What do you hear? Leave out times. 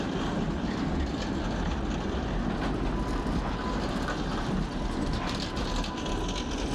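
Tatra T5C5 trams running past close by on street track: a loud, steady rumble of wheels and traction motors, with clatter over the rail joints and a faint wheel squeal now and then.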